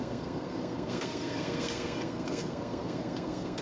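Bill acceptor of a change machine with an MEI bill recycler taking in five-dollar bills, a few short mechanical feed noises in the middle as notes are drawn in and rolled into the recycler, over a steady background hum.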